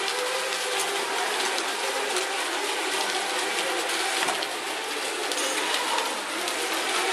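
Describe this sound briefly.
Several ECO Mini class electric RC racing boats running together at speed. Their small motors and propellers make a steady mixed whine of several wavering tones over a hiss of churned water.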